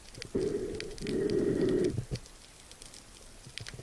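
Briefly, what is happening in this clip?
Diver breathing underwater through a hose-fed regulator.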